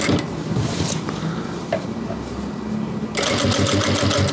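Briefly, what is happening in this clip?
Sewing machine stitching through kurta fabric in two short runs of rapid, evenly spaced stitches.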